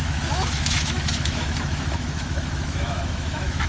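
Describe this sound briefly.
Four-wheel drive's engine running steadily at low revs as the vehicle crawls down into a deep washout.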